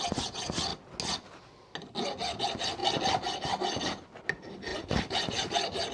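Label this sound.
file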